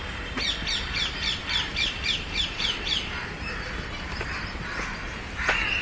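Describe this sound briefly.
Birds calling outdoors. A quick run of high chirps comes first.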